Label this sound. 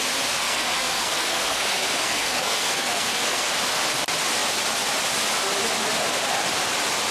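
water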